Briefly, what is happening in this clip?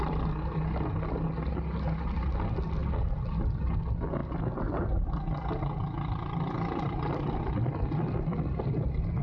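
Go-kart engine running at speed, its note holding fairly steady with small changes in pitch, with wind buffeting the microphone.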